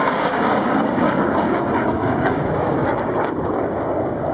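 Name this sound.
jet engine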